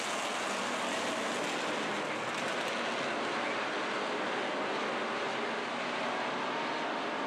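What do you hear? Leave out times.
A pack of street stock race cars lapping the track, their V8 engines running hard together in a loud, steady, unbroken din.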